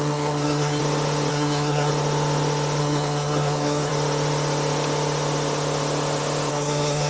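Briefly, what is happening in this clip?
Engine of a river sightseeing boat running at a steady cruise.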